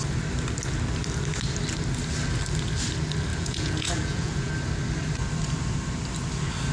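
Eating roast chicken and biryani by hand: chewing and fingers tearing the chicken on the plate, heard as scattered wet clicks and crackles, the clearest about one and a half seconds in and again around four seconds in. A steady low rumble runs underneath throughout.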